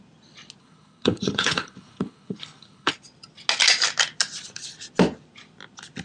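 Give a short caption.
Batteries being pressed into the battery compartment of a handheld GPS unit, with the plastic case handled: irregular clicks, knocks and rustles.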